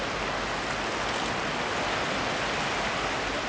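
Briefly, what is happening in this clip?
Steady hiss and wash of small waves breaking and running over a rocky shore, with no bird calls standing out.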